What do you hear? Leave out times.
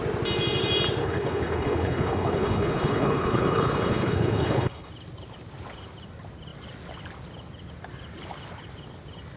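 An engine running close by.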